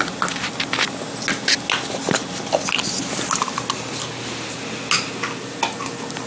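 English bulldog puppy chewing on a bottle cap: faint, irregular sharp clicks and crunches of teeth on the cap, thickest through the middle and thinning out near the end.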